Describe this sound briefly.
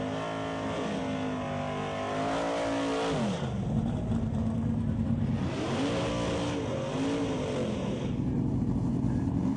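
Drag cars doing burnouts.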